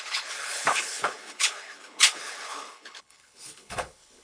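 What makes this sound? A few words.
handling noise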